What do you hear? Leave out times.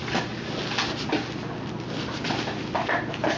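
Month-old puppies padding and scrabbling about on puppy pads and blankets: a run of small scratches, taps and rustles.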